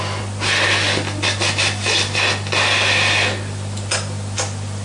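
Soft rubbing sounds from hands fidgeting close to the microphone, in several noisy stretches, over a steady low electrical hum, with two faint clicks near the end.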